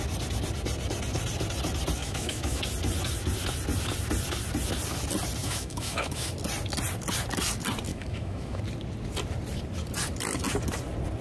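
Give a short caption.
Sandpaper rubbing back and forth over a plastic headlight lens in rapid, even strokes, stripping off old clear coat and oxidation, with a few short pauses.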